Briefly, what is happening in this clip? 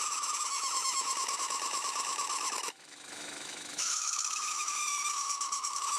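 A hand-held hobby knife blade scraping against a plastic chimney blank spinning in a metalwork lathe. The blade vibrates on the plastic with a buzzing squeal that sags slightly in pitch, in two long bouts.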